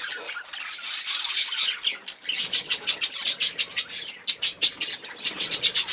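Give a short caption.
Budgerigars chattering while one feeds the other beak to beak.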